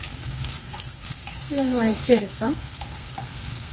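Chopped shallots sizzling steadily in hot oil in a nonstick pan, with the scrape and tap of a wooden spatula stirring them as they start to sauté.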